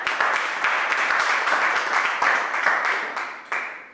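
Small audience applauding, a dense patter of hand claps that dies away near the end.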